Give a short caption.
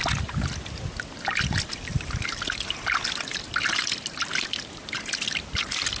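Hands digging and scooping through wet mud and shallow muddy water: irregular squelches, splashes and trickles.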